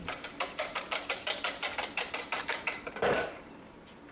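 Eggs being beaten in a bowl with a utensil: a quick, even clatter of about seven clicks a second for some three seconds, ending in a short scraping rush.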